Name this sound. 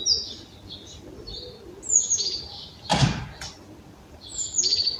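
bird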